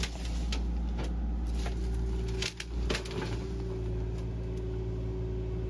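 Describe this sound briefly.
Small excavator's engine running steadily under load, with a whine that comes and goes as the hydraulics work, while its bucket rips out a shrub.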